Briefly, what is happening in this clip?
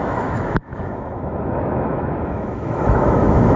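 Sea waves breaking on a pebble beach, the surf surging up over the stones and washing back.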